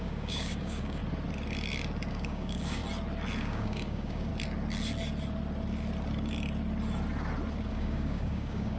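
Small skiff's outboard motor running steadily under way, with the hull's wash and several short hissing bursts in the first half. The engine note drops off right at the end as the boat slows.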